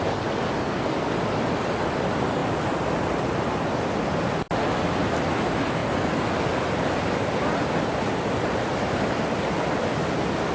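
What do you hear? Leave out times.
River rapids rushing over rocks: a steady, dense roar of white water.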